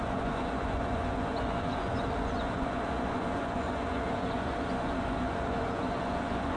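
A1 Pacific steam locomotive 60163 Tornado approaching at a distance: a steady rumble and hiss with a faint steady whine over it.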